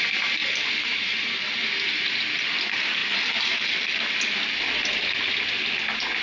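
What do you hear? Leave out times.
Chopped red onion and garlic sizzling in hot oil in a wok as they begin to sauté.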